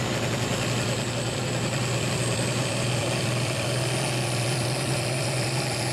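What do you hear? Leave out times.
International Harvester farm tractor's diesel engine running hard under load as it pulls a weight-transfer sled, with a high whistle that climbs slowly in pitch.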